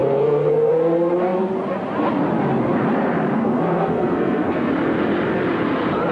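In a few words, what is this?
race car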